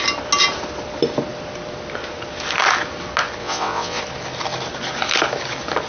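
Metal hand tools clinking and scraping: a wrench and screw extractor lifted off a seized stud and other tools handled, in about eight separate clicks and short rattles, the loudest about three seconds in and again just past five seconds.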